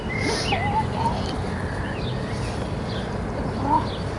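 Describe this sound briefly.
Small birds chirping and twittering over steady outdoor background noise.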